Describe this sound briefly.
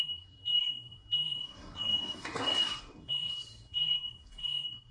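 Reverse warning beeper on a Ryobi RM480EX electric riding mower, sounding while the mower backs up.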